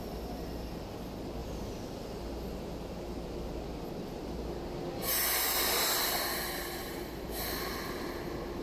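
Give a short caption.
Keikyu electric commuter train in an underground station.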